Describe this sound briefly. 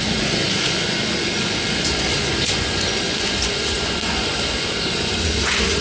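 Small fire of dry leaves and sticks crackling quietly, with a few sharp pops.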